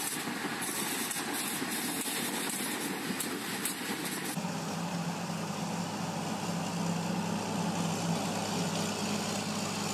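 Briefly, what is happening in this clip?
Engines of small crawler tractors tilling a flooded rice paddy, running steadily under load.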